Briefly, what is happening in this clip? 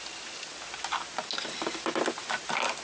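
Irregular light clicks and taps of plastic art supplies being handled, including a white plastic paint palette with lidded wells.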